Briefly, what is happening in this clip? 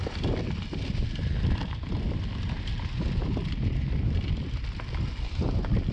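Bike descending a rough forest trail: a continuous rumble of tyres rolling over the dirt, with many short knocks and rattles from the bike jolting over bumps, and wind buffeting the microphone.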